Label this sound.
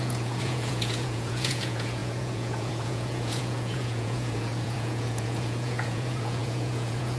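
surgical scissors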